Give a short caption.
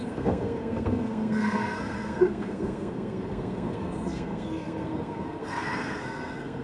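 Keisei 3400 series electric train heard from inside the car, its running and wheel-on-rail noise easing off as it slows into a station.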